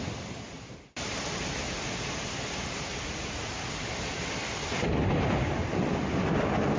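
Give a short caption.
Thunderstorm with a steady downpour of torrential rain.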